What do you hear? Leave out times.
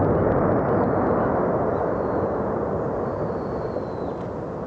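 Explosive volcanic eruption: a loud, dense rumble from the rising ash column just after the blast's shockwave arrives, fading slowly. Faint bird calls are heard over it.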